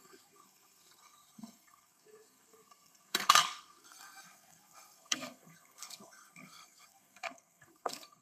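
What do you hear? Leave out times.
Parboiled fusilli pasta tipped from a metal bowl into a pressure cooker of bubbling coconut-milk gravy: wet plops and splashes with scattered metal clinks against the cooker.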